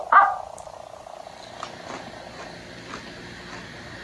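A person biting into a potato chip with bean dip and chewing it: one short louder sound at the bite just after the start, then faint chewing crunches about every half second.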